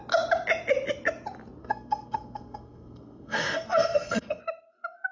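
A person laughing in a run of short rhythmic bursts that trail off, then a loud breathy burst of laughter about three and a half seconds in, followed by a few short fading notes.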